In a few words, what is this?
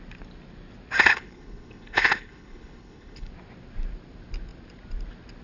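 airsoft gun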